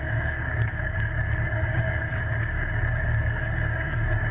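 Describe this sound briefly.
Off-road buggy running steadily at speed along a dirt road: a loud, steady engine drone with road noise.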